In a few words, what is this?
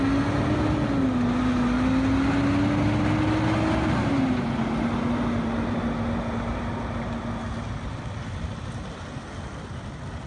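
truck engine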